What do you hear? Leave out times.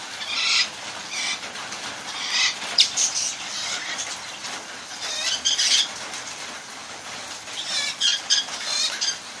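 Parrots in an aviary chattering.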